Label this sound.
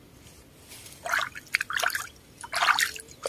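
fish splashing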